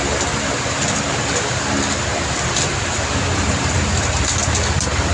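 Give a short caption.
X-Man Tornado V3M 3x3 speedcube being turned rapidly through a solve: light, scattered plastic clicks over a steady hiss.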